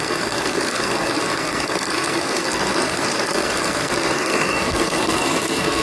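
Live steam model locomotive running free on the bench with its wheels off the track, under its own steam for the first time. The cylinders and motion make a fast, steady, machine-like chatter along with steam hiss.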